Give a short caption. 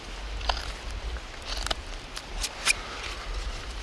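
Crook knife shaving wood out of the bowl of a carved spoon: short, irregular scraping cuts over a low steady rumble.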